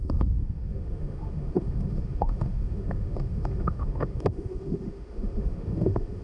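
Creek water heard through a submerged camera housing: a muffled, low rushing rumble with scattered sharp clicks and ticks throughout.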